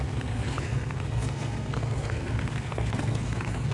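Steady hiss of light rain with scattered small ticks of drops, over a low steady rumble.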